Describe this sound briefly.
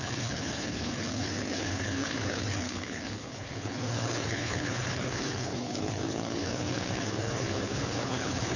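Several minibike racing engines passing in a pack, their engine notes rising and falling over and over as the riders accelerate and brake.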